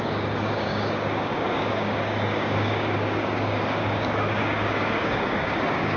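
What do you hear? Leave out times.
Distant fireboat under way: a steady low engine drone over a wash of wind and water noise.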